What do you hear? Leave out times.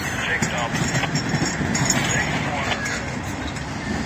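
EMD MP15 diesel switcher locomotive running close by.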